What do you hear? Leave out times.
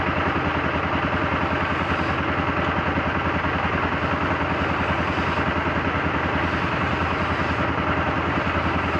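An engine idling steadily, with rain falling on the road.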